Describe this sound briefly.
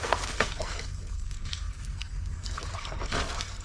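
Water splashing and sloshing at the rocks as a hooked bass is played in to the water's edge.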